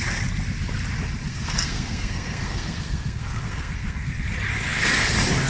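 Small waves washing up onto a sandy beach, the foam hissing in near the start and again about four and a half seconds in, over a steady rumble of wind on the microphone.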